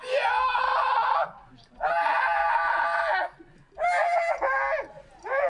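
A man screaming in anguish: three long, high-pitched cries and a short one near the end, with brief breaths between.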